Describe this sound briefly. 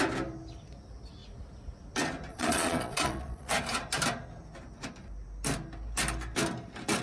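Clinks, taps and knocks of hand-assembling a stainless steel camp stove: screws, small tools and thin steel parts being set down and worked with a screwdriver.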